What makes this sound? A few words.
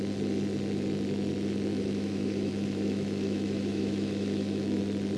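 pottery wheel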